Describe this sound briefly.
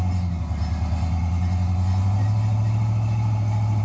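Jeep rock crawler's engine pulling steadily at low revs while crawling up a rock slab.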